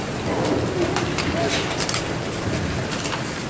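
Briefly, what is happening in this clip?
Scattered crackles and clicks of paper being handled by a band, over a low steady room background.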